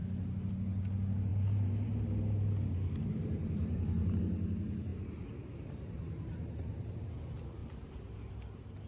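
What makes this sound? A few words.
car engine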